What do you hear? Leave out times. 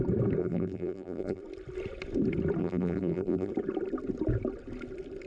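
Seawater sloshing and gurgling close to the microphone over a steady low hum.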